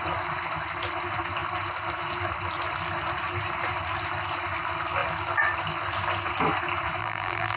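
Prawn and potato gravy simmering in a kadai, a steady bubbling sizzle. A sharp tick about five seconds in, and a softer one about a second later.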